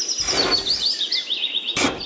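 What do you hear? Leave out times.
Birds chirping and singing throughout.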